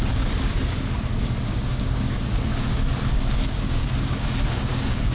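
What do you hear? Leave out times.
Steady, low engine rumble, with wind buffeting the microphone.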